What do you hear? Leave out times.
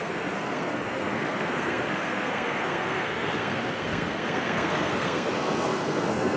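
Heavy sea surf breaking and washing in continuous surges, with wind on the microphone.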